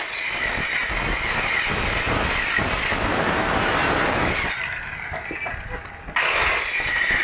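Small handheld electric circular saw (cutter) running and cutting across a thick block of solid wood. It eases off briefly about four and a half seconds in, then bites into the wood again.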